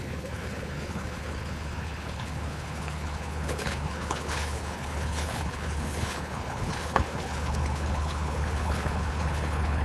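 Mobile diesel generator running with a steady low drone, with a few faint clicks and knocks.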